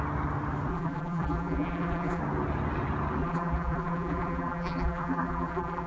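Steady low rumble of distant road traffic, even in level throughout.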